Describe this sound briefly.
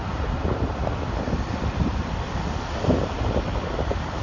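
A vehicle driving along a narrow paved road: a steady rumble of tyres and engine with some wind noise.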